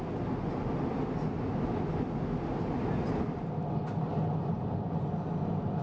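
Steady rushing drone inside an Airbus A350-1000 cabin in cruise, from airflow and its Rolls-Royce Trent XWB engines.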